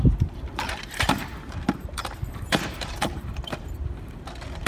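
Stunt scooter rolling on asphalt, its wheels rumbling and its deck and bars rattling, with a few sharp clacks as the rider sets up a fakie heel whip.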